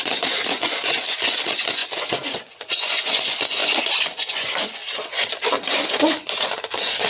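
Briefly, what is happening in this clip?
Utility knife blade cutting and scraping through a styrofoam cooler lid.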